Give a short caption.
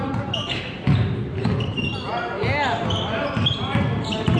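Basketball game sounds on a hardwood gym court: the ball bouncing, sneakers squeaking, and voices, echoing in the large hall.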